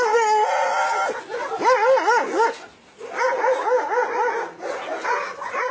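Dogs whining and yelping in high cries that rise and fall. A long held whine comes in the first second, then runs of short arching yelps follow, several a second, after a brief lull about three seconds in.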